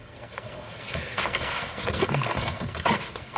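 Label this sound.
gas stove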